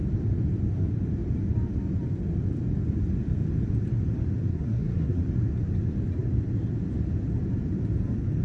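Steady low rumble of an airliner's engines and airflow heard inside the passenger cabin during the climb after take-off.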